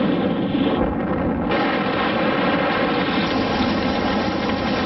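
Steady drone of aircraft engines, a dense continuous roar with no distinct explosions, dubbed over archival naval battle footage.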